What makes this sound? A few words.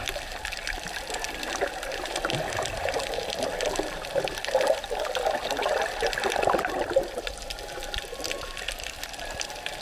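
underwater water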